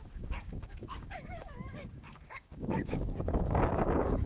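A dog behind a fence barking and whining, with a wavering whine about a second in. From about three seconds in a loud rushing noise covers it.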